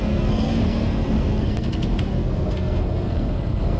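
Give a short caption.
A vehicle's engine running steadily while driving, a continuous low rumble.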